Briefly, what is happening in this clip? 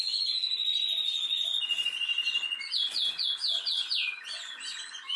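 Looped birdsong track: high whistled notes, held tones and quick runs of short chirps.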